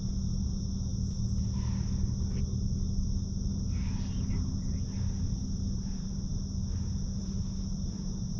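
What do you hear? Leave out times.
A steady, high-pitched chorus of insects, with a few faint knocks and rustles.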